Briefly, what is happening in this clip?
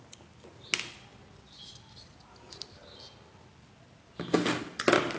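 Handling noise from taking an LED bulb apart on a workbench: scattered clicks and knocks of small metal and plastic parts.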